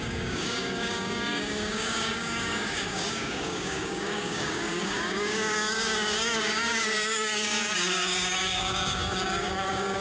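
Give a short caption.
Several dirt-track racing motorcycle engines running hard together, their pitch rising and falling as the bikes accelerate and back off through the turns.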